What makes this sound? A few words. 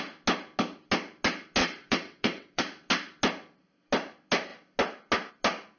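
hammer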